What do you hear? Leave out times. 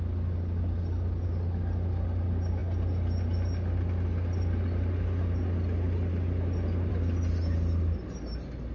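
Heavy diesel engines of a dump truck and earthmoving machinery running with a steady low drone.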